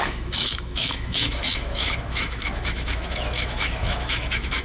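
Fish scaler scraping the scales off a large flounder in repeated rasping strokes, spaced out at first and then quick and continuous from about halfway through.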